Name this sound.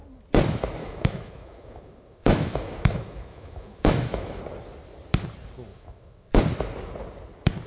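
firework cake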